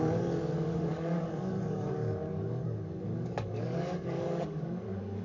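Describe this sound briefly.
Several small-displacement stock car engines (up to 1800 cc) revving and easing off as the cars race together, their pitches rising and falling over one another.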